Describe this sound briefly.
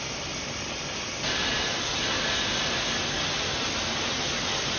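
Steady hiss of robotic arc welding.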